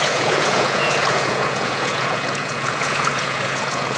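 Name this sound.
waves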